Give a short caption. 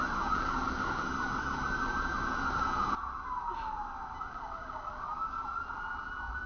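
A siren wailing.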